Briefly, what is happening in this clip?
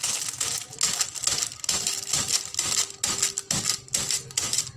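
Clear plastic bag crinkling and a small drinking glass pressing and knocking on it against a tabletop as leftover cooked rice inside is flattened into a thin layer for puffed rice. A rapid, irregular clatter of clicks.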